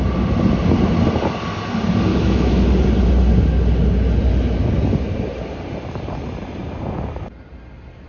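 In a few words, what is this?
train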